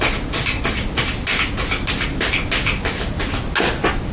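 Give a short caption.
Tarot cards being shuffled by hand.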